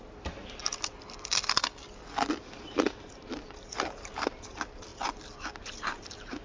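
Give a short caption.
A chunk of clear ice being bitten and chewed: a run of irregular crunches and cracks.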